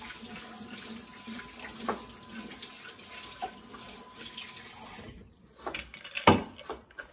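Kitchen tap running as something is washed under it; the water stops about five seconds in, followed by a few knocks and one sharp clack.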